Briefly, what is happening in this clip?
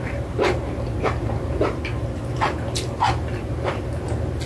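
Close-miked chewing and biting of cherry tomatoes.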